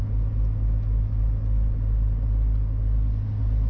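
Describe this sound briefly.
Heavy truck's diesel engine running, a steady low rumble heard from inside the cab.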